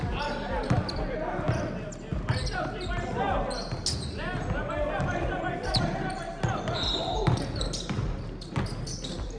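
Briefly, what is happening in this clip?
Basketball being dribbled and bouncing on a hardwood gym floor in irregular thuds during a pickup game, with players' shouts and chatter ringing in the large hall.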